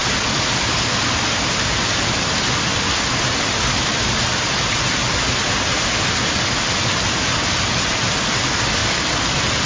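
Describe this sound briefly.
Waterfall: a steady, unbroken rush of falling water with no change in level.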